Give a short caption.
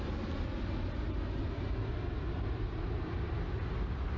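Four-engine jet airliner flying away overhead.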